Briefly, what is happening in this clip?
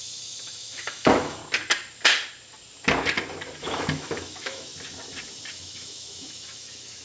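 Metal gun parts being handled and fitted: scattered knocks and clunks.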